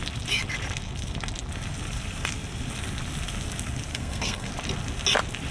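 Food sizzling in a pan on a wood-burning stove, with scattered sharp clicks. The sizzle cuts off suddenly shortly before the end.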